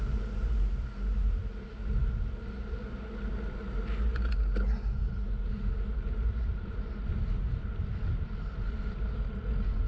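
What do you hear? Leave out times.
Wind buffeting the microphone of a camera on a moving bicycle.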